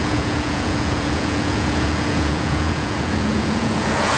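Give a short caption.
Steady low rumble of idling fire-truck diesel engines, with a few hums that shift pitch now and then.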